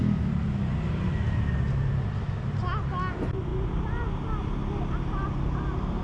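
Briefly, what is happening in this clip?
Street traffic noise: a steady low engine rumble.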